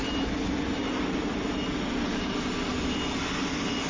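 A steady mechanical drone, a low rumble with a faint even hum, that does not change over the few seconds.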